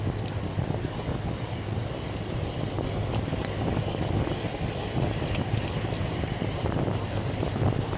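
Steady road and traffic noise from a fixed-gear bicycle being ridden along a busy city road, with frequent small rattling clicks throughout.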